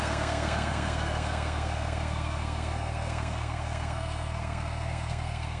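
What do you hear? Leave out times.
Ghazi tractor's diesel engine running steadily under load, pulling a tillage harrow through hard, wet ground.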